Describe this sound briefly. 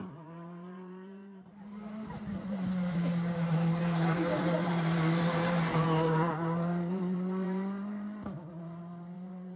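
Rally car engines. First a car passes at speed with its engine note rising and falling.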